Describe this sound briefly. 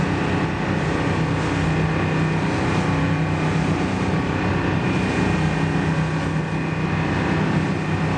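Whale-watching boat's engine running at a constant speed, a steady drone with an even hum and no change in pitch.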